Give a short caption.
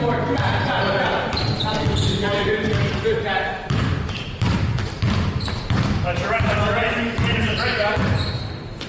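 Basketball players calling out to each other, voices echoing in a large gym, with a basketball thudding on the hardwood floor as it is dribbled, over and over.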